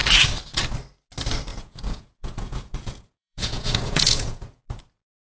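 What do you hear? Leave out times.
A plastic model-kit parts sprue scraping and rattling as it is picked up and handled.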